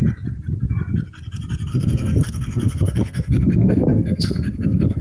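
Wind buffeting the phone's microphone in uneven gusts of low rumble, with faint bird chirps behind it.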